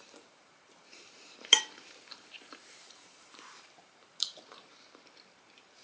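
A person chewing a mouthful of soft food, minced beef bolognese with rice and avocado, with faint wet mouth sounds. A sharp click comes about one and a half seconds in, and a smaller one about four seconds in.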